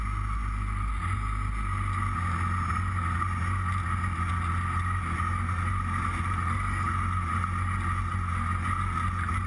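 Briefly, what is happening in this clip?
A few knocks and rustles of handling.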